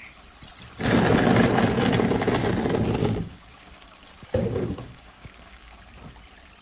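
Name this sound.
water beads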